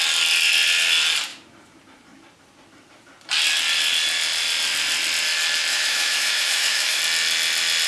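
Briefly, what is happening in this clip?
Cordless electric dog clippers with a number 10 blade running with a steady high buzz as they shave a poodle's face.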